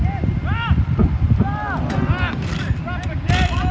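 Short shouted calls from players on the soccer field, heard at a distance over a low outdoor rumble.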